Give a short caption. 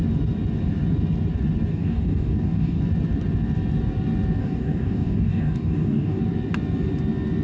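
Jet airliner's engines at takeoff thrust, heard from inside the cabin: a loud, steady rumble through the takeoff roll and lift-off.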